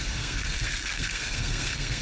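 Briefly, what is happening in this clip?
Steady rush of a waterfall's falling water.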